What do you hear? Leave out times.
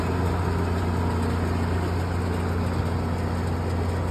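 John Deere 4430's six-cylinder turbo diesel running steadily under load, pulling a round baler that is picking up and baling hay.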